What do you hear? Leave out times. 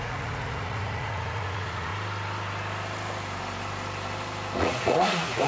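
2008 Yamaha YZF-R6's inline-four engine idling steadily.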